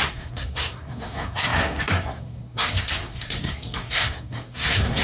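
A pot-bellied pig and a dog nosing and rooting about on a tile floor and in a pile of blankets. The sound is a run of short, irregular snuffling, rustling and scuffling noises.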